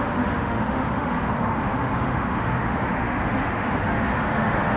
Crossing the road at Broadway and i believe Penn